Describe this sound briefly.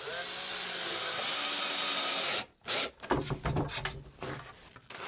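Cordless drill-driver driving screws through plywood into a wooden batten.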